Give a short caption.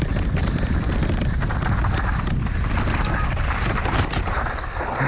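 Wind buffeting the microphone of a mountain biker's action camera, over the steady rumble and rattle of the bike running down a rough trail, with many small knocks.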